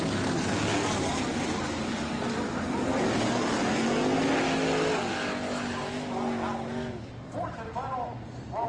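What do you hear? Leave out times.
A pack of winged sprint cars' V8 engines running as the field rolls around the dirt oval.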